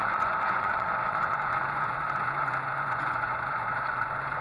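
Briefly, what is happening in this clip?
Engine of an off-road side-by-side running as it drives over dirt, the revs rising and falling.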